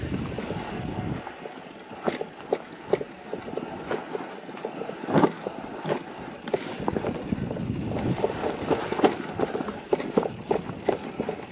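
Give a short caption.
Electric mountain bike riding down a dirt forest trail: tyre noise on the dirt with frequent rattles and knocks from the bike over roots and bumps.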